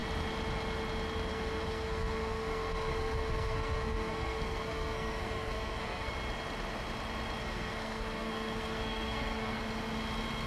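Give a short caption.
Aerial ladder fire truck's engine running steadily, a constant even hum.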